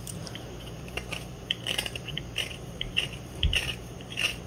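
Carving knife shaving wood from the inside of a bark-covered log in short, irregular crisp cuts. A soft low thump comes a little past halfway through.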